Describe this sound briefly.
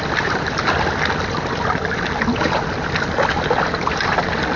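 Small sea waves lapping and splashing against concrete breakwater blocks: a steady wash with many small sharp splashes scattered throughout.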